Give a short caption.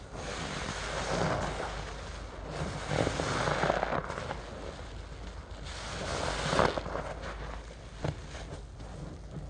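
A soapy sponge squeezed and released in a basin of thick suds.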